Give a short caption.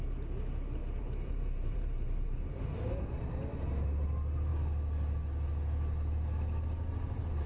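Flyer D40-LF diesel transit bus heard from inside the cabin while driving: a steady low engine drone with whining drivetrain tones that rise and fall as the bus speeds up and changes gear.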